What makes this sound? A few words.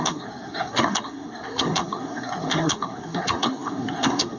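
tractor engine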